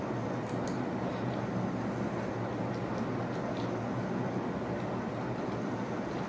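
Steady background hiss with a low hum under it, and a few faint computer keyboard clicks as code is typed.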